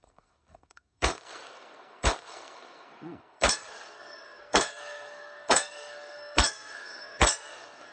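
Eight shots from a CZ-27 pistol in .32 ACP, fired in an uneven string about a second apart. Between shots a steel plate target rings with a steady tone after hits.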